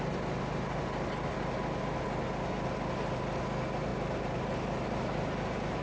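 Passenger boat's engine running steadily, a constant hum heard from on board.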